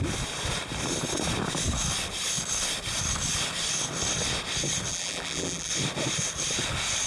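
Hand saw cut back and forth through packed snow, a steady rasping in even strokes of about two to three a second, as a trench is cut out of the snowpack.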